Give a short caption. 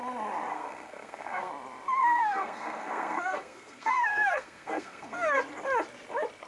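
Newborn vizsla puppies whimpering and squeaking while nursing at their mother.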